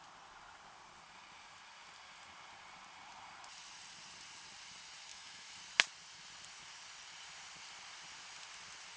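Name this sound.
campfire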